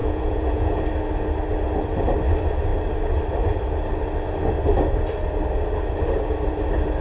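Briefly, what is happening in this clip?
Tobu 6050 series electric train running at steady speed, heard from inside motor car MoHa 6169. A continuous rumble of wheels on rail carries a steady hum from the TM-63 traction motors and gearing, with occasional knocks from rail joints.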